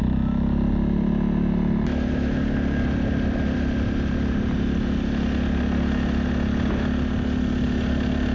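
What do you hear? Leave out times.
Off-road vehicle engine running at low speed.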